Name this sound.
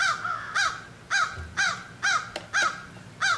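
bird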